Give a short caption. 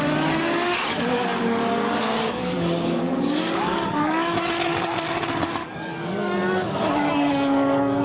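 Drift car's engine revving up and down over and over, with tyre squeal as it slides sideways.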